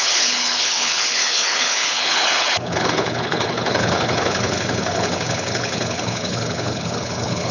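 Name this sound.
power tools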